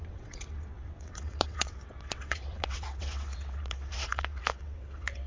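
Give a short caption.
F1 Savannah cat chewing a raw chicken leg.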